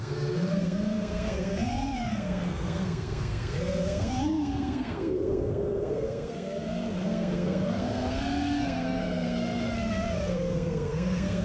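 FPV racing quadcopter's brushless motors and propellers whining, heard from its onboard camera, the pitch rising and falling again and again with the throttle.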